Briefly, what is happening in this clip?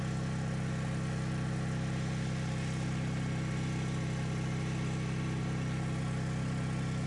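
Case 1816C skid steer's engine running steadily with an even, unchanging hum, heard close up from inside the drive chain compartment.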